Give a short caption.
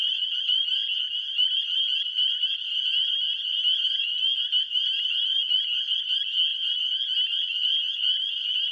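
A dense chorus of many frogs calling at once, a steady high-pitched trilling of overlapping calls with no pauses.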